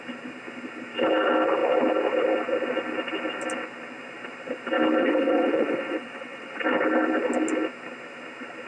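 Strange buzzy interference heard through an HF receiver in upper-sideband mode on the 15-metre band: over a steady hiss, a raspy noise with an even stack of steady tones comes in three bursts, the first nearly three seconds long and the others about a second each. The owner suspects electrical interference.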